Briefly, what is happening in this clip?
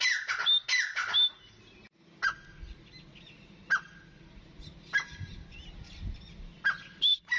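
Grey francolin calling.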